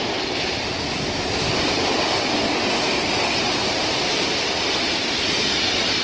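Freight train's open box wagons, loaded with stone, rolling past close by: the steady, loud noise of steel wheels running on the rails.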